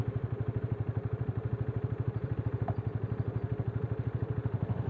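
KTM Duke 250's single-cylinder engine idling steadily at a standstill, an even pulse of about a dozen beats a second.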